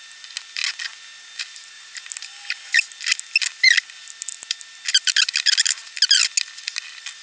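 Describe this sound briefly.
Scattered small clicks, scrapes and squeaks from hands handling and fitting together the small plastic case of an iRiver E100 MP3 player.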